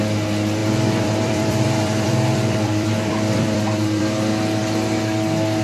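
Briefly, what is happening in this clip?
Steady machine hum: a low drone with a few fixed tones above it, unchanging throughout, like a motor or fan running.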